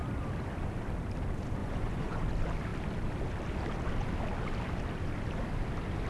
Soundscapes > Nature
life on the shoreline of the bay 2 - 12.25
An estuary soundscape. There is one loud bird close to the mic in the middle of the recording.
beach, birds, estuary, field-recording